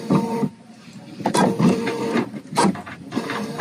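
BERNINA sewing machine stitching in three short runs, each a brief motor whine with sharp needle knocks, stopping between runs.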